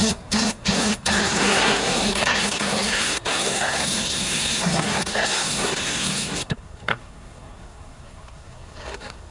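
Aerosol brake cleaner hissing in three short blasts, then one long spray of about five seconds, as it is hosed over a cylinder head to degrease it. The spray cuts off suddenly, followed by a single click.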